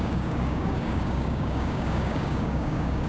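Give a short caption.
Wind buffeting the microphone with a heavy, steady rumble, over the rush and splash of open water.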